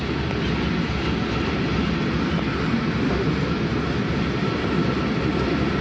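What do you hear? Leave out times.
Vintage Centoporte passenger carriage running along the line: a steady rumble of wheels on rails, with a faint steady whine above it.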